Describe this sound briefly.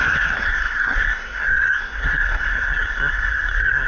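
A chorus of frogs calling in one steady, high-pitched pulsing note.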